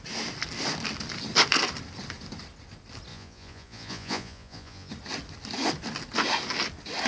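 Plastic tarpaulin and pack-saddle strapping rustling and scraping in irregular bursts as a load is fastened under a horse's belly, with the sharpest scrape just under one and a half seconds in.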